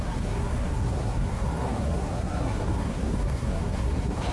berlin: manitiusstraße/nansenstraße - the city, the country & me: people on balcony
people talking on a balcony
the city, the country & me: august 20, 2010
Berlin, Deutschland, 20 August 2010